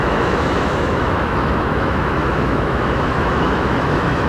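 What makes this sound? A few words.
traffic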